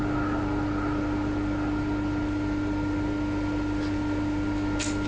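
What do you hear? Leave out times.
Milling machine running with a steady multi-tone hum.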